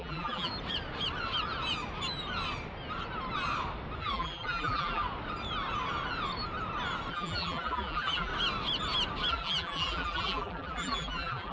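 Waterfall rushing steadily, with many birds calling in quick, repeated chirps over it.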